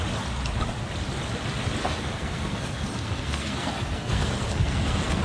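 Steady wash of small waves at the shoreline, with water trickling and dripping from a freshly hauled nylon cast net onto wet sand.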